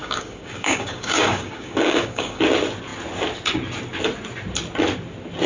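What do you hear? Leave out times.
Close-up eating sounds of two people eating rice and dal by hand: chewing and wet mouth sounds, with short sharp clicks at irregular intervals as fingers mix rice on steel plates.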